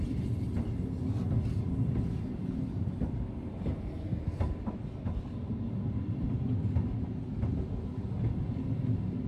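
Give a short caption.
An ES2G Lastochka electric multiple unit pulling slowly out past the platform: a steady low rumble of the running train, with wheels clacking over rail joints now and then.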